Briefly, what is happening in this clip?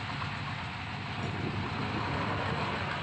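Stationary diesel engine of a well-drilling rig, just started.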